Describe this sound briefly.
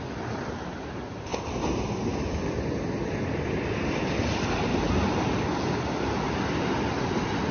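Sea surf breaking and washing up the sand in a steady rush.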